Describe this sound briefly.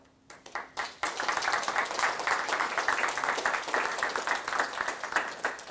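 Audience applauding.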